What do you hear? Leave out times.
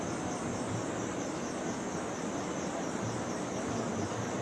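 Steady busy-street ambience: a constant mix of traffic and crowd noise, with no single event standing out.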